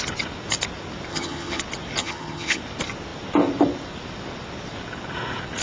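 Light clicks and ticks of small metal parts and tools handled while taking apart an AC Spark Plug band tachometer, with two louder knocks close together about three and a half seconds in.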